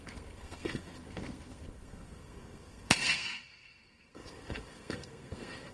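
A fuse firecracker going off inside a plastic bottle: one sharp bang a little under three seconds in, with a short ringing tail. Smaller knocks and clicks come before and after it, from handling the bottles and a lighter.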